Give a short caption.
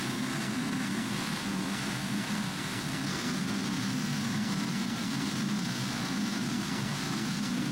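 Steady roar of whitewater rapids, a river in spate rushing over boulders.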